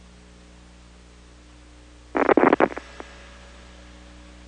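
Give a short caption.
Steady electrical hum of a NASA TV downlink audio feed.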